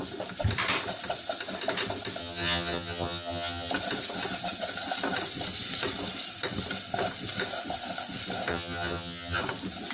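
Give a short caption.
A spatula stirring and scraping a butter-and-flour roux around a nonstick pot: irregular light scrapes and taps.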